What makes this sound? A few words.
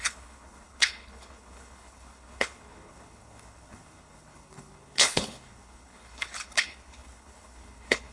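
compound bow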